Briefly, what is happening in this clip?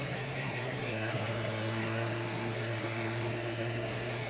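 Engine of the Honda-swapped Polaris RZR side-by-side, heard from on board while it drives a dirt trail.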